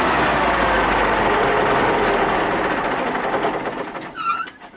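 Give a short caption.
Heavy vehicle engine running steadily.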